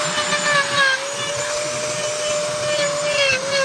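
A high-speed power carving tool running with a steady, slightly wavering whine and a hiss of wood being ground away.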